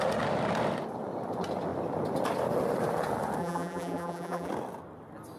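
Skateboard wheels rolling on pavement, a steady grinding rumble, with one sharp click from the board about two seconds in. The rolling sound fades near the end.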